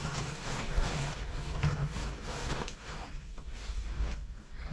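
Close, irregular rustling and scraping of clothing and gear against rock, over a low rumble of handheld camera handling, with a few faint knocks.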